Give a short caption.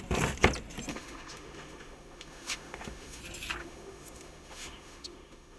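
Cockatiel chick cheeping.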